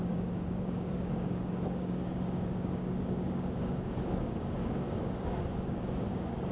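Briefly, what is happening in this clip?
Car cruising at motorway speed, heard from inside the cabin: steady tyre and road noise with a low engine drone whose pitch shifts a few times.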